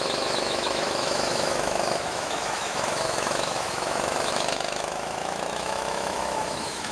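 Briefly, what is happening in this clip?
Go-kart engine heard from on board, its note rising as it accelerates down each straight and dropping away into each corner, over and over through the lap. High squeals come in through the turns, typical of tyres sliding on a smooth indoor track surface.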